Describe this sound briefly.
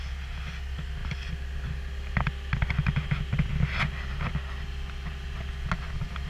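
Caterpillar 279D compact track loader's diesel engine idling with a steady low hum.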